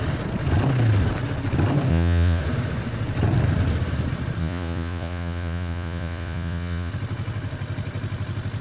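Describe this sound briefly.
Kawasaki Ninja 650R's parallel-twin motorcycle engine under way.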